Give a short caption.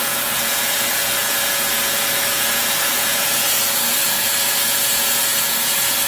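Compact router with an end mill running at steady speed, milling an 80% lower on its jig.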